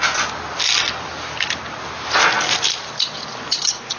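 Small hand tools and parts being handled at a bicycle's rear wheel while a tyre repair is finished: scattered clicks and two short scraping rustles, about a second in and midway.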